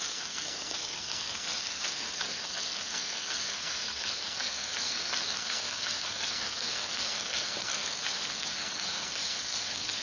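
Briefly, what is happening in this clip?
LEGO pneumatic V8 engine running on compressed air.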